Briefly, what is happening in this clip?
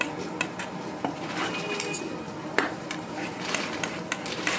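Metal kitchen utensils clattering at a fish cake bar stall.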